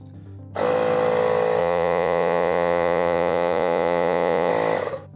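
Milwaukee cordless inflator's compressor switching on about half a second in, running at a steady pitch for about four seconds, then shutting off. It is pumping air into the air side of an Accusump oil accumulator, pre-charging it to about 16 psi.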